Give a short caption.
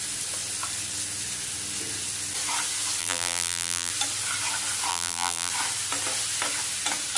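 Tomato, garlic and ginger paste sizzling in hot oil in a frying pan.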